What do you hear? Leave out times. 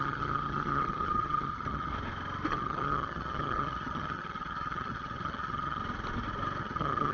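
Bajaj Pulsar 220 motorcycle's single-cylinder engine running at low speed on a rough dirt track.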